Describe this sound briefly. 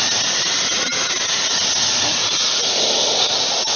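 Pressure washer spraying a steady high-pressure jet of water onto the fins of a car radiator, a continuous hiss of spray.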